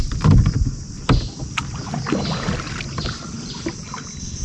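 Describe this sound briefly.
Hand paddle dipping and pulling through calm water beside a small boat's hull, with irregular splashes and light knocks, over a steady high chorus of insects.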